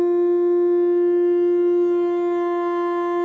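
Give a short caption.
One long, steady note blown on a horn, held at a single pitch without wavering.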